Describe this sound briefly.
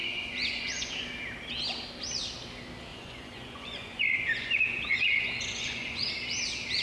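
Birds calling.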